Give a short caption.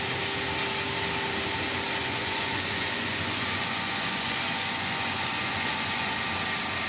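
Bean peeling and splitting machine running steadily.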